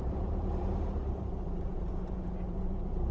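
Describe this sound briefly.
Engine of a 1971 Volkswagen Beetle fitted with a 2.0-litre engine, running steadily at low speed as the car creeps along, heard from inside the cabin.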